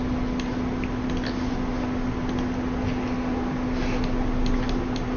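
Scattered faint clicks of a computer mouse and keyboard over a steady low hum and hiss.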